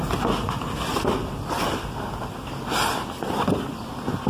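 Large paper dust jacket being unfolded and handled, rustling, with a few sharp crinkles.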